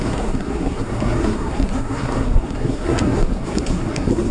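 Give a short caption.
Wind rushing over the microphone of a bicycle-mounted camera while riding, with a steady low road rumble. A few sharp knocks come through.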